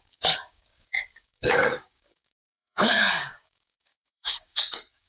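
A person gulping water from a glass close to the microphone in short swallows. About two and a half seconds in comes a loud, long voiced exhale falling in pitch, and near the end a few short, sharp mouth clicks.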